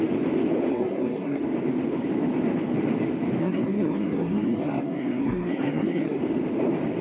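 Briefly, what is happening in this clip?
Train carriage running steadily along the track, heard from an open window.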